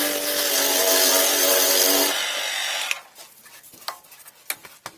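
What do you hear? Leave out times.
Small benchtop milling machine drilling the tap hole for an M10 bolt in a metal block: steady motor whine and cutting noise of the drill bit.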